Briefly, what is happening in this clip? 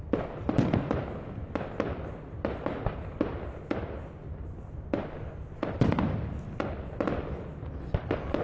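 Fireworks display: aerial shells bursting in an irregular run of many sharp bangs, some coming in quick clusters.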